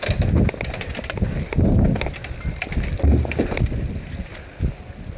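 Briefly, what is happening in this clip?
Wind and movement rumbling on a body-worn camera's microphone, in uneven swells, with scattered clicks and knocks.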